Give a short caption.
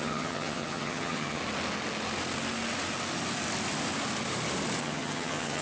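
A pack of 160 Light quarter midgets racing, their small single-cylinder Honda 160 four-stroke engines making a steady, overlapping drone at full throttle around the dirt oval.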